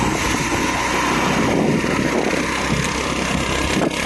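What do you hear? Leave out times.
Motorcycle engine running steadily while riding, mixed with wind rush and road noise. Two very brief gaps break the sound.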